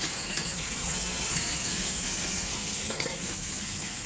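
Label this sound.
frying food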